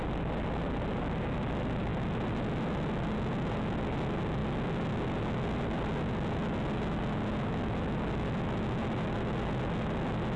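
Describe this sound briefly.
Passenger-cabin noise of a helicopter in flight: the engine and rotors make a loud, steady drone with a low, even hum underneath.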